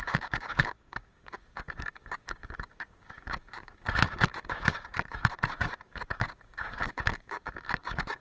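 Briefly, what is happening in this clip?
Alpine skis scraping and chattering over hard, crusty, tracked snow in an irregular run of rasps and clatters, easing off briefly a few times.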